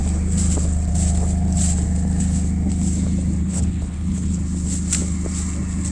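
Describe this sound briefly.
Off-road vehicle engine running steadily at low revs.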